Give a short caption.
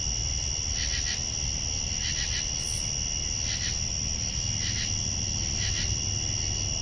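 Crickets and other insects calling in a steady high trill.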